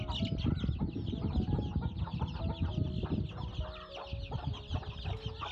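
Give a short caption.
A pen of young chickens peeping and clucking without a break, a dense high cheeping from many birds at once.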